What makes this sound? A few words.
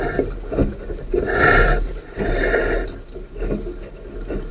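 boat hull water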